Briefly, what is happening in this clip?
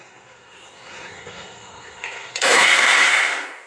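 Knocks as the steel jar is set on the mixer grinder's base.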